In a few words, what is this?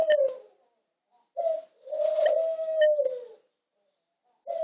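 dove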